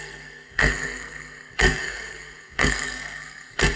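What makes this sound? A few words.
clock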